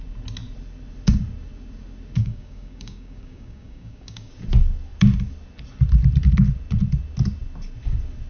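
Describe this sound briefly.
Typing on a computer keyboard, with mouse clicks, in irregular short bursts.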